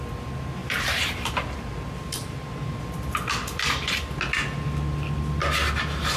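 A spoon scraping and tapping a food processor bowl, knocking a thick tahini dip out into a stainless steel mixing bowl: a string of short clinks and scrapes, with a low steady hum underneath.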